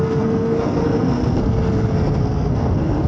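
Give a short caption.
2008 Suzuki GSX-R600's inline-four engine at high revs under race riding, with heavy wind rush. Its pitch sags as the rider backs off, climbs again under acceleration, and jumps abruptly at gear changes.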